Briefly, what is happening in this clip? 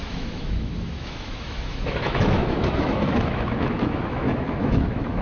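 Thunderstorm: steady rain hiss.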